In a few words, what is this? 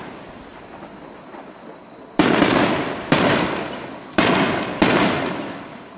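fireworks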